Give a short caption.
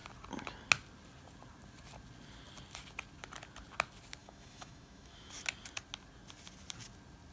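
Scattered small clicks and taps of hard plastic as the shaver's brittle plastic housing and clips are handled and worked apart by hand.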